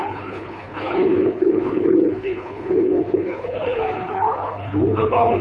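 Soundtrack of a projected promotional video heard through a meeting room's speakers: a run of short voice-like calls, with one long swooping call about three and a half seconds in, over a steady low hum.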